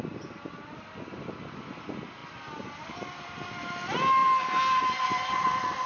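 Feilun FT011 RC racing boat's brushless motor whining as the boat speeds across the water; the pitch climbs, jumps up sharply about three and a half seconds in and holds high at full throttle, its loudest point.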